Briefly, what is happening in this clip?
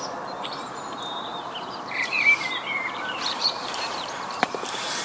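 Songbirds singing, many short chirping and warbling notes, over a steady background hiss.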